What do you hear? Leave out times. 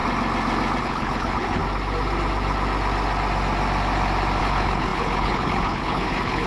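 Diesel engine of a shunting truck running steadily while it moves an illuminated tram around the depot yard; its note steps up and down a few times.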